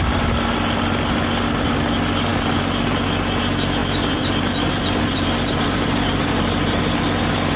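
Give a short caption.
Steady low drone of a tractor engine running, under a continuous noisy background. A bird calls over it in three runs of quick, high, falling chirps.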